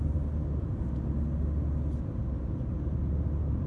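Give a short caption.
Steady low road-and-engine rumble of a car driving at speed, heard from inside the cabin.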